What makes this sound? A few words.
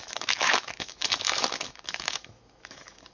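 card pack wrapper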